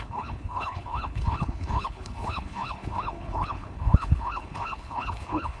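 A bird calling in a rapid, even series of short repeated notes, about three a second, keeping on without a break.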